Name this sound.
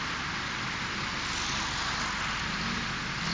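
vehicle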